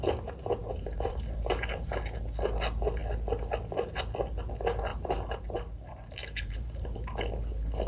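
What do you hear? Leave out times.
Close-miked chewing of a mouthful of food with the lips closed: a continuous run of small wet clicks and crackles, with an occasional sharper crunch.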